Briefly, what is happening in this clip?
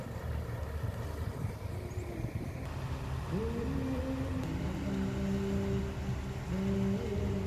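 Steady low drone of sand-pumping machinery running.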